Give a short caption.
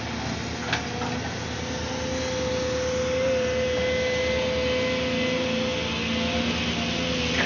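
Cat excavator's diesel engine running steadily under load with a constant whine, and a few short sharp knocks as it works coal and rock.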